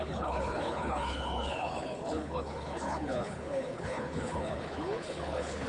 A soapbox race in Mont-St-Guibert. Young children and gravity racer going very fast.